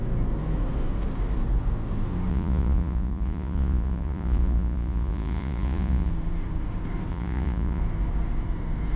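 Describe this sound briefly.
BMW E46 320d's 2.0-litre four-cylinder diesel engine running steadily under way, heard inside the cabin with a heavy low road and tyre rumble.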